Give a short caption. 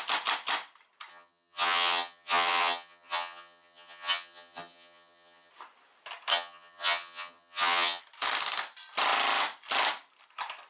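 Well MP5K gas blowback airsoft gun, a cheap China-made copy of the Maruzen MP5K, firing in rapid full-auto bursts and some single shots. Each shot is a sharp crack of gas and cycling bolt, and in the longest bursts the shots run together.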